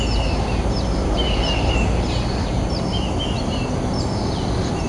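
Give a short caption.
Birds calling: runs of short, high, down-slurred notes repeated all through, over a steady low rumble of wind or outdoor noise.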